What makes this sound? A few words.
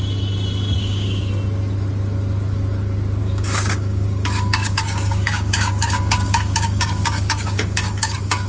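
spatula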